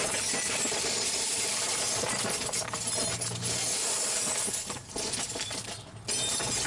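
Broken glass from a flat-screen TV panel crunching, shattering and clinking down into a plastic trash can as the panel is broken up, a dense crackle that drops off briefly twice, about four and a half and six seconds in.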